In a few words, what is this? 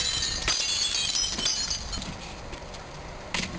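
breaking glass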